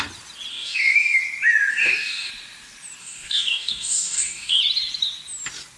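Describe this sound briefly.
Small songbird chirping and twittering in quick runs of high, gliding notes, faint throughout.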